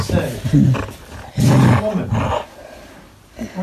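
A dog growling in play over a knotted rope toy, in three short bouts within the first two seconds.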